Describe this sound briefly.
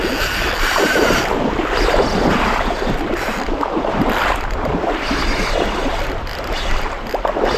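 Water sloshing and splashing in rocky shallows, with wind buffeting the microphone.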